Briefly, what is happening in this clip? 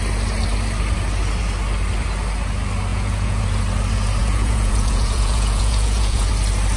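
Water trickling and splashing down small rock cascades of a garden pond stream, over a steady low rumble.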